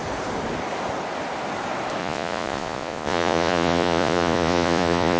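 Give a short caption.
Ocean surf breaking on the beach as a steady rush of noise that swells and eases, with wind buffeting the microphone.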